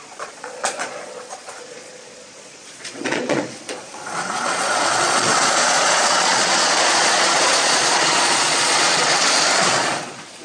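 Model train running on the layout: light clicks, a short clatter about three seconds in, then a steady whir and rattle of motor and wheels on the rails that builds over a second or two, holds, and cuts off suddenly near the end.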